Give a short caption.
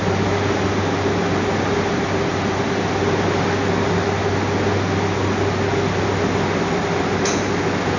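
Steady hum and whir of anodizing-plant machinery, a low constant hum under a broad running noise, with three faint ticks spread through it.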